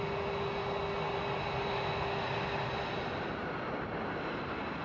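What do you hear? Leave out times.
Twin Pratt & Whitney F119 turbofans of taxiing F-22 Raptors running at low power: a steady jet roar with a high-pitched whine.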